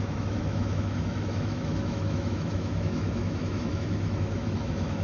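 A steady low hum under an even hiss, unchanging throughout, like a fan or motor running.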